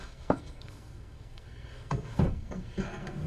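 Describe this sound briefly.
A 14 bolt full-floater hub and disc brake rotor being worked by hand onto its gear-oiled spindle: irregular knocks and scrapes of metal on metal as it slides on.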